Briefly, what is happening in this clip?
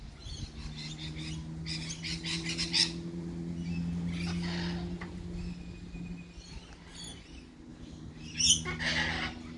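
Sulphur-crested cockatoo calling.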